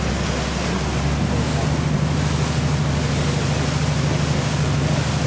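River taxi's engine running with a steady low hum, under a loud, even rush of water and wind noise on the microphone. The engine hum grows stronger about a second in.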